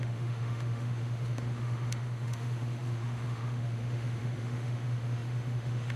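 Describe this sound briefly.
A steady low hum over a light hiss of falling freezing rain, with a few faint ticks.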